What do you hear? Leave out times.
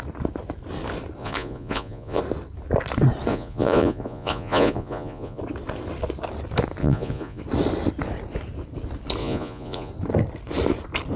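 Close-miked eating by hand: chewing, wet lip and mouth clicks and crunching as lamb curry, rice and fried vegetable chips are eaten.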